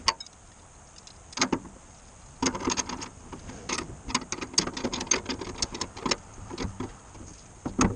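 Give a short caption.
Hands-on work on a metal cab frame: irregular knocks, clunks and clatter as parts and a panel are handled and set against the frame, with rustling in between.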